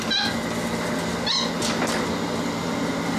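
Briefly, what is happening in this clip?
White-faced capuchin monkey giving short, high squeaky calls, four of them.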